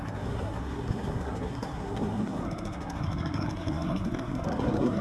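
Boeing 737-800 jet airliner climbing out after takeoff, its CFM56-7B turbofan engines at takeoff thrust giving a steady low rumble that grows slightly louder toward the end.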